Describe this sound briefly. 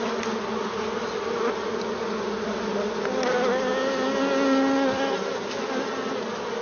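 A colony of honey bees humming steadily in an opened hive.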